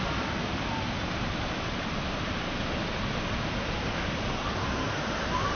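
Small waterfall: water pouring over a low rock ledge into a pool, making a steady rushing sound.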